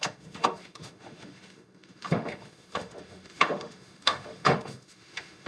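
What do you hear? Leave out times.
Irregular clicks, taps and rubbing from hands working a ground wire onto a dishwasher's ground screw against its sheet-metal brackets.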